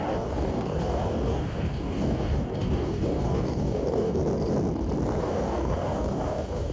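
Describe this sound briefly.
Distant rocket launch rumbling.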